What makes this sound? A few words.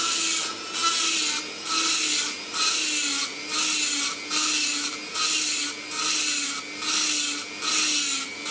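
ratchet wrench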